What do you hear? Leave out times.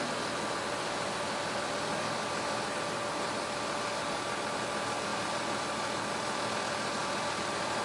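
Heavy diesel engine running steadily at a constant speed, with a steady whine over the rumble.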